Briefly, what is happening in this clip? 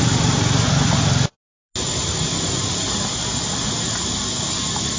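Steady high-pitched insect drone, typical of cicadas.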